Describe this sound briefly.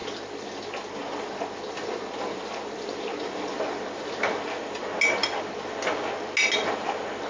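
Bosch Logixx WAS32461 front-loading washing machine tumbling its drum in the prewash: water sloshing, with a few sharp clinks.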